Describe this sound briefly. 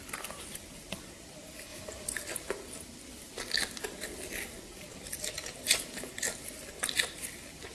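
Close-miked mouth sounds of biting and chewing steamed snake meat, with many sharp small clicks and crackles.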